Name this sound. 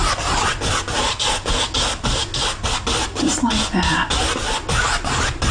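paint brush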